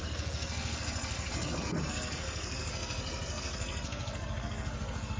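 Utility-body pickup truck's engine running steadily, with one short knock about one and a half seconds in.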